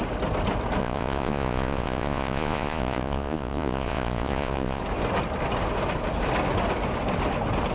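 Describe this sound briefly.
Cabin of an old Toyota Land Cruiser-chassis motorhome rattling and shaking over a rough, bumpy dirt road: a loud, continuous clatter of loose fittings and body over the drone of the engine and tyres. The ride is harsh and the suspension feels rigid.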